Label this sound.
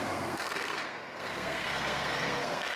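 truck engine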